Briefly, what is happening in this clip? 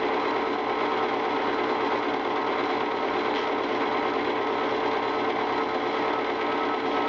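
Home-movie film projector running: a steady mechanical whir with a fast, even clatter from the film-advance mechanism.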